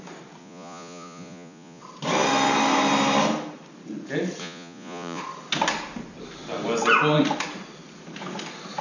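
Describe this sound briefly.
Escalera electric stair-climbing dolly's motor running as the empty dolly climbs carpeted stairs, in three runs.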